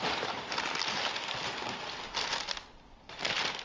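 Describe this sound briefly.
Brown kraft packing paper crumpling and rustling as it is pulled out of a cardboard shipping box.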